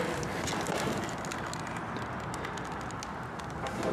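Two light, sharp knocks about a second in, then faint steady background noise with a few small ticks.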